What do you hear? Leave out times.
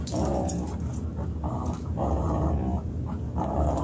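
Dogs play-growling as they wrestle: a string of short, rough growls in about five bouts.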